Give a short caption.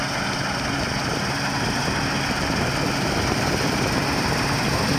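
New Holland TC56 combine harvester running as it harvests rye, a steady diesel engine drone with machinery noise.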